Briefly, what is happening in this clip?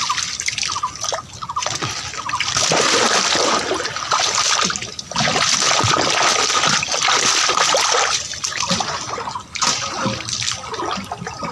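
Pond water splashing and sloshing as a large basin is dipped and flung out, again and again.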